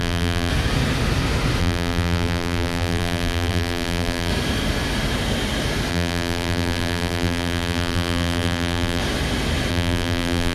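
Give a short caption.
Steady road and engine noise inside a moving car: a constant low rumble with a faint high whine over it.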